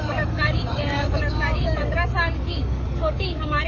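People talking over one another close to the microphone, with a steady low rumble underneath.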